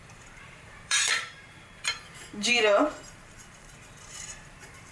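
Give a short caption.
Fennel seeds poured from a small steel bowl into a dry nonstick frying pan.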